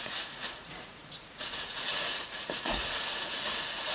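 Plastic shopping-bag wrapping rustling and crinkling as it is cut and pulled open by hand, quieter for a moment about a second in, with a single sharp click near three seconds in.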